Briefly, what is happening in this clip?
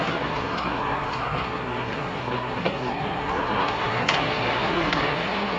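Wind blowing through the trees in slow gusts.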